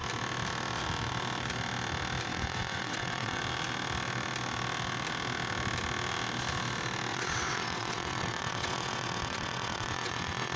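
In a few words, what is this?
cassette player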